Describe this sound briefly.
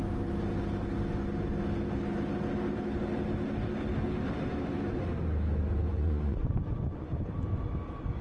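Diesel engine of a double-decker bus running under way, a loud steady rumble whose tone shifts to a new pitch several times as the bus changes speed.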